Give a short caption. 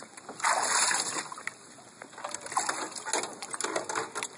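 Irregular knocks, clicks and short rushes of noise from a canoe and its rope line being handled alongside a sailboat's stern.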